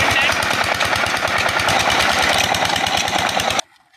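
Diesel 'Peter' engine driving a tubewell pump, running with a steady rapid beat over water gushing from the outlet pipe. It cuts off abruptly about four seconds in, leaving a faint quiet outdoor background.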